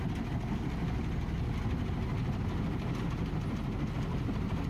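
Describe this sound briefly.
Balkar B-525 combine harvester running steadily while cutting and threshing finger millet: its engine and threshing machinery give a loud, constant drone under working load.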